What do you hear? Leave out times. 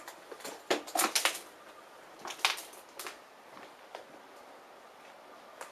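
Footsteps crunching over debris and fallen plaster on a littered floor.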